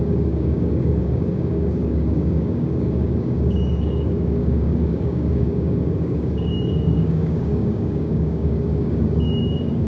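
Passenger elevator car travelling upward with a steady low hum, and three short high beeps about three seconds apart as the car passes floors.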